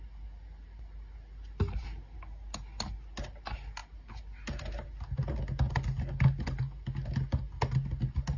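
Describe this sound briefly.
Typing on a laptop keyboard: quick, irregular key clicks, over a low steady hum.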